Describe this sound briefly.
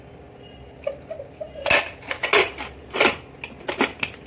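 Aluminium pressure cooker lid being fitted and locked: irregular sharp metal clicks and clanks as the lid is seated in the pot and the handles are pressed together.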